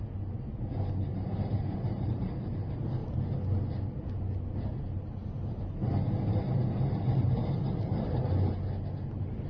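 Electric passenger train running at speed, heard inside the passenger car through the window glass: a steady low rumble of wheels on rails, a little louder for a few seconds around the middle.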